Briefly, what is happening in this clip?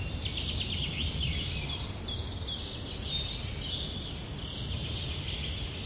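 Small birds chirping and twittering almost without a break over a low steady hum.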